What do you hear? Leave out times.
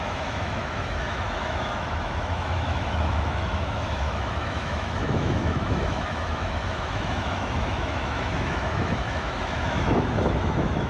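Freight train of pocket wagons carrying lorry semi-trailers passing at speed on electrified main line, a loud, steady rush of steel wheels rolling on the rails.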